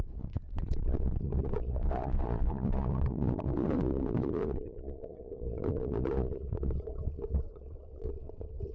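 Appenzeller Sennenhund paddling through pool water, heard through a camera held at or below the surface: muffled churning water, gurgling bubbles and splashes, louder from about a second in.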